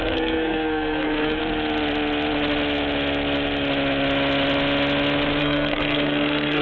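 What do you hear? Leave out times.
Aprilia SXV supermoto's V-twin engine at racing revs, heard from the bike: the note climbs and drops with each gear change, holds steady through a long stretch.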